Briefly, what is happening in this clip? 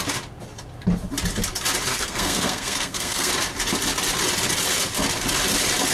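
Cardboard shoe boxes and their paper being handled, rustling and knocking as sneakers are pulled out of boxes on a shelf.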